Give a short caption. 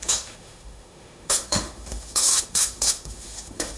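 Utensils knocking and scraping against a stainless steel mixing bowl as a wet marinade of minced shallot, garlic and sauces is stirred: a dozen or so irregular clinks and short scrapes.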